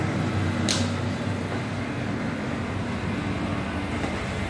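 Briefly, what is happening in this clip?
Steady low hum of central air conditioning, with a few faint clicks.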